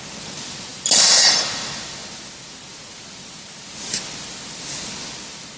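A single quick swish of spray about half a second in, fading within half a second: holy water flicked from an aspergillum over the wedding rings as they are blessed. Two faint clicks follow near the end.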